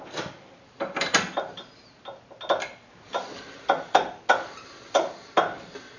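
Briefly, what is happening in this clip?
Lathe's four-jaw chuck turned by hand in short jerks: a run of sharp clicks and clacks from the spindle and its gearing, in irregular clusters with brief pauses, as a part is centered against a dial indicator.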